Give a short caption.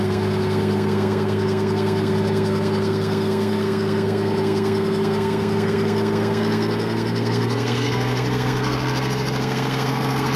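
Robinson R44 Raven II helicopter running on the ground before take-off, its Lycoming IO-540 six-cylinder engine running steadily while the main rotor turns slowly.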